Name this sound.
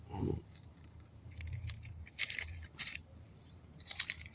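dry leaves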